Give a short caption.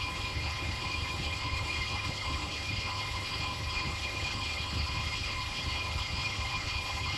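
Bench brake lathe running with a Zimmermann brake disc spinning on its arbor: a steady motor hum with a steady whine.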